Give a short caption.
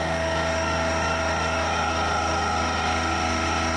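CNC machine spindle running steadily under load, its cutter milling a rounded cutout in a slab under a water coolant spray. It makes a constant whine and hum of many steady tones.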